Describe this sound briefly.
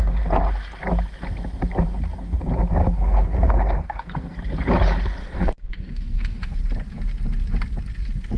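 After a quiet stretch of faint background hiss, a sudden cut brings loud sea waves washing over a rocky, pebbly shore, with wind buffeting the microphone in uneven surges.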